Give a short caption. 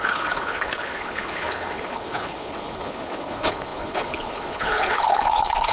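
Tea poured from a camp kettle into a mug.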